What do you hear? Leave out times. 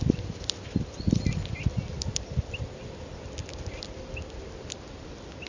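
A flock of Eurasian bullfinches feeding on sunflower seeds in snow: scattered short, soft calls and small clicks of pecking and hopping.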